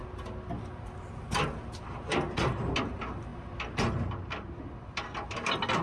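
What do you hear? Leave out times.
A run of irregular sharp metal clanks and knocks, some with a brief ring, from a semi-trailer's rear door hardware (latch handles and lock rods) being worked to open the doors.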